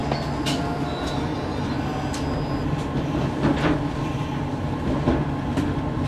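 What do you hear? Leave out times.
Tram running along its rails, heard on board: a steady low hum of the drive with the rumble of wheels on track and scattered sharp clicks.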